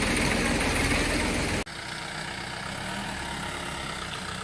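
Tractor engine running loud as it tows a loaded trailer through deep mud, cut off abruptly about two seconds in. A quieter 4x4 jeep engine then idles steadily.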